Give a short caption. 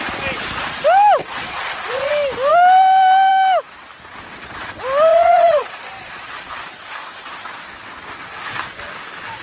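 Young voices calling out in long rising-and-falling shouts, several times, over a steady hiss of skis and a snowboard sliding on packed snow.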